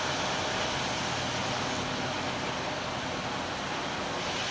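Steady, even rush of churning water pouring through a concrete spillway.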